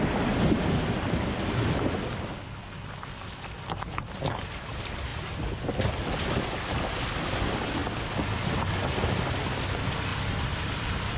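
A vehicle fording a shallow creek: its tyres push through and splash the water in a continuous rushing wash. Near the end the splashing stops suddenly and only a quieter low hum remains.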